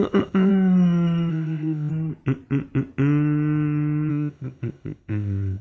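A man humming a short wordless tune: two long held notes with a few short notes around them, the phrase stepping down in pitch to a lower closing note.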